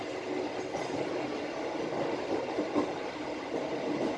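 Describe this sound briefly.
Bengawan passenger train running along the track, heard from its last car: a steady rumble of steel wheels on the rails, broken by occasional louder knocks.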